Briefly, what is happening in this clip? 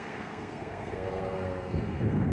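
Road traffic.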